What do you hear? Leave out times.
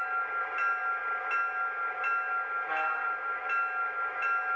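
Onboard sound system of an MTH S scale C&O diesel locomotive model.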